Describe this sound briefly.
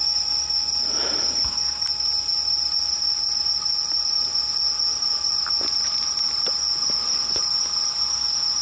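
Night insects, likely crickets, trilling in one steady high-pitched note, with a few louder rustling noises now and then.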